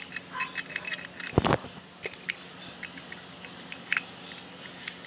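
Metal clicks and jingles of a round brass padlock and its key being handled, with the key working in the lock. One louder knock comes about one and a half seconds in.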